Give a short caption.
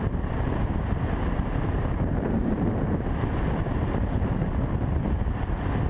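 Steady, loud wind rush on the camera microphone of a moving motorcycle, over the single-cylinder engine of a BMW 650 GS running at road speed on a gravel road.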